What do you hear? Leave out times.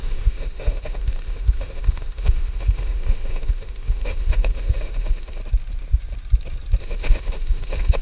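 Mountain bike riding fast down a dirt singletrack, heard from a camera on the rider: a steady low rumble of wind on the microphone, with the bike rattling and knocking over bumps the whole way.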